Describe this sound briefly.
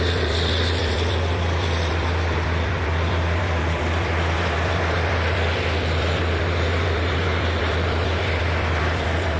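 Truck-mounted borewell drilling rig's engine running at a steady, unbroken drone with a strong low hum.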